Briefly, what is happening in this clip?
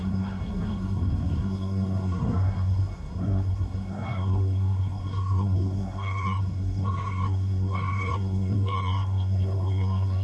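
Waterfowl calling.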